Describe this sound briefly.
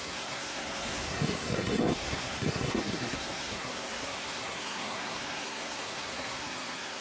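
Heavy typhoon rain pouring in a steady hiss, driven by strong wind.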